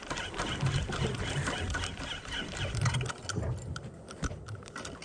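Uneven low rumble aboard a small boat at sea, with scattered short clicks and knocks.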